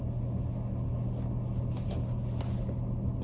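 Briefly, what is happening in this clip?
Hardinge metal lathe running with a steady low hum and a faint higher whine.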